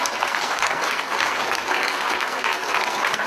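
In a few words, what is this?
applause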